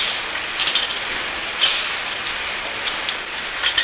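Screw clamps being handled and tightened by hand: a few short, irregular clinks and scrapes over a steady hiss.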